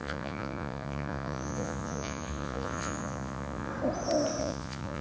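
Cats eating wet food, with faint chewing clicks, while small birds chirp briefly a few times in the background. A short low call about four seconds in is the loudest sound.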